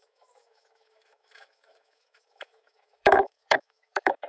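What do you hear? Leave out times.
Handling clicks from a mascara tube and a compact mirror.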